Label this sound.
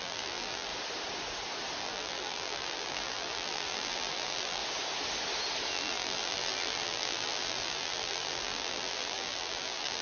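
running water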